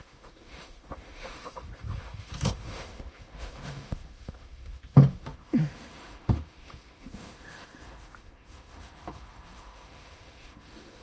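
Shovel scooping and tossing sawdust bedding into a pig pen, a steady dry rustling and scraping, with a pig grunting three times, short and falling in pitch, near the middle.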